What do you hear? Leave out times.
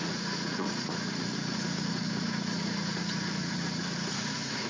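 A steady low hum.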